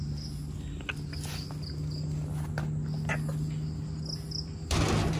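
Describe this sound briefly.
Crickets chirping in repeated quick trills over a steady low hum, with a few soft knocks.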